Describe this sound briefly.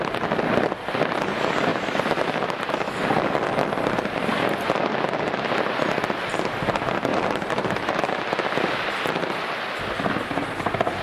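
Aerial fireworks display: a continuous, dense barrage of bangs and crackling from many shells bursting at once, with no let-up.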